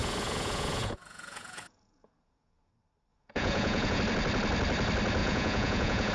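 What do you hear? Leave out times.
Airsoft rifle fire on full auto, a rapid continuous stream of shots, very loud and flattened at the top. The fire comes in two long strings.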